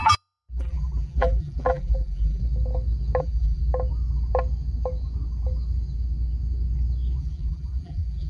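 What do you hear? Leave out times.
Bells clanking in quick, irregular strikes, as from neck bells on a herd of water buffalo.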